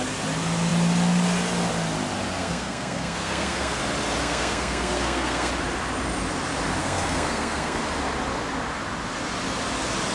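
Motor vehicle running amid road traffic noise, swelling louder about one and a half seconds in, then steady.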